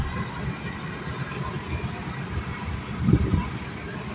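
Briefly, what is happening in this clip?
Steady running noise in the cabin of a Maruti Suzuki WagonR with the engine on and the air conditioning running after an AC refrigerant gas recharge.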